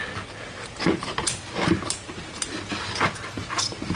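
Scattered light clicks and knocks of a chainsaw short block being worked by hand into the plastic saw body, parts touching and scraping as it is eased into place.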